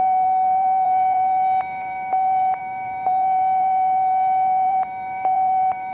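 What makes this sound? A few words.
tone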